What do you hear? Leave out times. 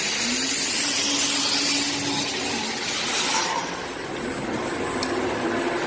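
Sheet-metal laser cutting machine running.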